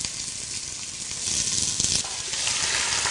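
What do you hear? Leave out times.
Raw chicken pieces sizzling as they fry in hot oil and caramelized sugar in a pot.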